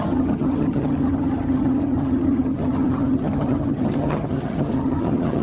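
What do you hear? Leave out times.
Jet ski engine running at speed across the water, its pitch rising and falling slightly as the throttle and load shift, with wind buffeting the microphone.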